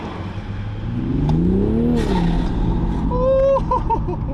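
Toyota A90 Supra's turbocharged engine on its stock exhaust, heard from inside the cabin: revs climb under hard acceleration for about a second, drop sharply at an upshift with a brief high whoosh, then the engine pulls on steadily.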